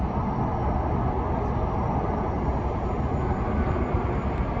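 Alstom Metropolis C830 metro train running through the underground trackside as it approaches the station: a loud, steady rumble.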